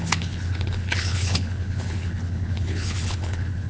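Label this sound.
booklet pages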